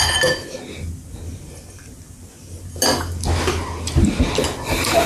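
A metal spoon clinking and scraping in a bowl of porridge as it is eaten, a few faint separate clicks with quiet gaps between them.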